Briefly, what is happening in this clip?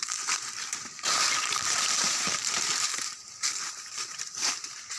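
Footsteps crunching through dry fallen leaves and twigs in undergrowth.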